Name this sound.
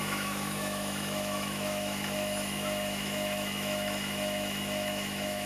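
vacuum pump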